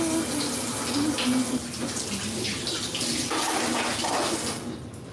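Water running from a kitchen tap, heavier for a moment about three and a half seconds in, then shut off about four and a half seconds in.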